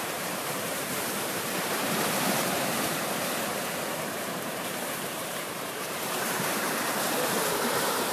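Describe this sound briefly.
Sea surf washing and breaking over volcanic rocks along the shore.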